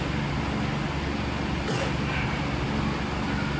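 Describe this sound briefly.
Steady whir of an electric fan running in a small room.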